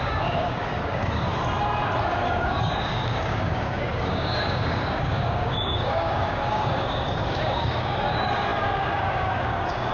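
Steady babble of many voices in a large echoing sports hall, with volleyballs being struck and bouncing as scattered sharp knocks.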